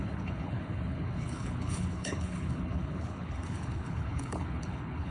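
Two short, sharp clinks, about two seconds apart, as sport water bottles are handled and set down on a hard surface, over a steady low background hum.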